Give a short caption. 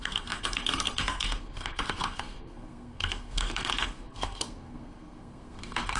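Fast typing on a computer keyboard: four runs of quick keystrokes with short pauses between them.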